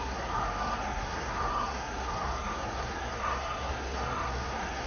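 Outdoor background that cuts in suddenly just after the start: a steady hiss and low rumble, with a faint pulsed tone repeating about once or twice a second and faint, higher, regular chirps, like insects calling.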